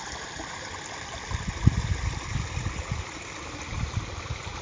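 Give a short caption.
Small creek flowing and trickling steadily over snags and shallows.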